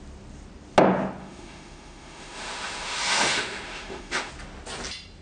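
A turned wooden carving mallet is set down hard onto a tabletop about a second in, giving a sharp wooden knock. A scraping sound then swells and fades, a few light clicks follow, and another knock comes at the end.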